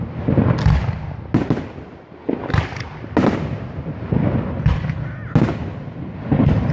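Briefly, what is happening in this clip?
Aerial firework shells bursting in steady succession.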